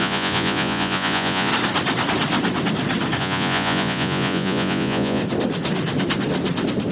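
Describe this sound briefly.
NSW 36-class steam locomotive 3642 running with a rapid, steady exhaust beat, heard from a car pacing alongside, mixed with the car's own road noise.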